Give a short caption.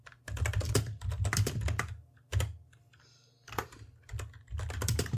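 Computer keyboard typing in quick runs of keystrokes.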